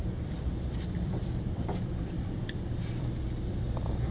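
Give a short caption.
Steady low drone of the boat's engines running, with a few light clicks and taps over it.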